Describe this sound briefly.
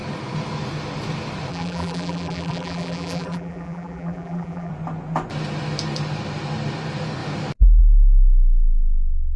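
A plastic spoon stirring and scraping grated coconut in a nonstick kadhai.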